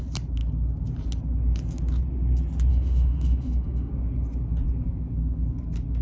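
Thick cardboard game discs clicking against each other in the hand and being set down on the table: a scatter of light, irregular clicks over a low steady hum.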